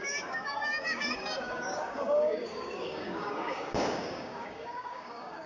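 A group of people chattering and calling out, with one sharp firecracker bang about three and a half seconds in that trails off over about a second.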